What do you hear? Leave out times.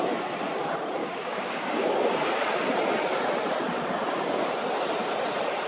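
Ocean surf washing on a beach: a steady rushing that slowly swells and eases.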